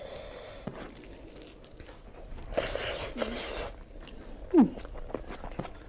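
Close-miked eating by hand: fingers squishing and mixing rice on a plate with small clicks, a breathy rush as a handful goes into the mouth, then chewing. About four and a half seconds in comes a brief sound that drops quickly in pitch, the loudest moment.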